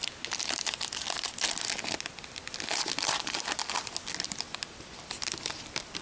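A hockey card pack wrapper being torn open and crinkled by hand, in several crackly bursts with short pauses between them.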